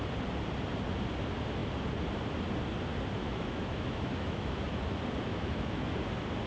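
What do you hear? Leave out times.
Waterfall: white water pouring over a wide series of low rock ledges, a steady, unbroken rush of noise.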